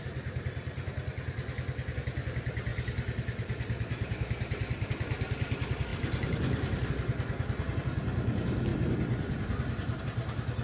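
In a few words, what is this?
engine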